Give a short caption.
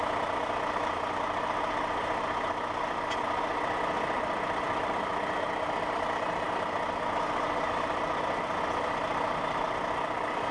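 Big-rig truck's diesel engine running steadily at low speed, heard up close from the front bumper.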